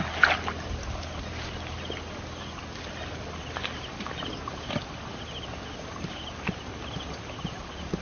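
Rustling and crackling of weeds being pulled up by hand in the first half second. Then mostly near silence, with a few soft clicks from hands working in mud and faint, high chirps repeating in short trills in the background.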